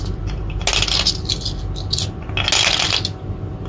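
Coins dropped one at a time into a clear plastic piggy bank, clinking against the coins already inside: two sharp clinks, about a second in and near three seconds.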